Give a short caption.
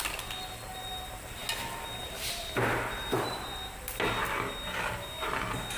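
A ladle knocking and scraping against an aluminium stockpot while chicken-feet soup is stirred: a few short clanks.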